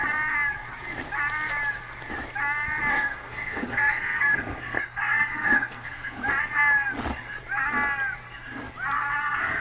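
Donkey braying: a long run of hee-haw cycles, about one a second, each high note rising and then falling, with a rougher low breath between.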